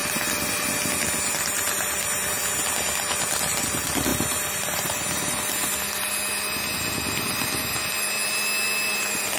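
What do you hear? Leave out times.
Electric hand mixer running steadily, its beaters working a crumbly flour, sugar and egg mix in a plastic bowl, with a high motor whine.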